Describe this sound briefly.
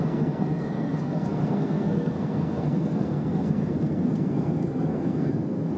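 Airbus A319-100 cabin noise over the wing, the jet engines and airflow giving a loud, steady rumble as the airliner rolls onto the runway.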